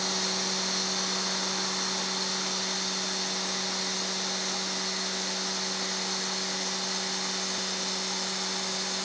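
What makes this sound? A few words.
vacuum pump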